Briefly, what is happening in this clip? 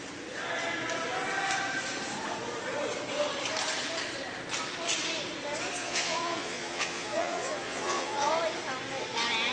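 Youth ice hockey play in an indoor rink: repeated sharp clacks and knocks of sticks and puck on the ice, with voices shouting, echoing around the arena.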